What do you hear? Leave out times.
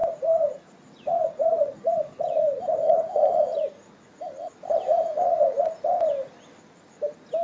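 Spotted dove cooing over and over, phrase after phrase with only a few short pauses. Faint high chirps repeat steadily behind the cooing.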